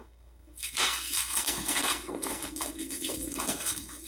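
Cloth rubbing and scraping against a phone's microphone, with a sharp knock about a second in and a dense run of small clicks and rustles after it.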